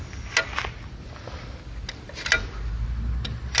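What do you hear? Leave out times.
A sharp crack as the slingshot rifle's rubber bands are released, firing a shot.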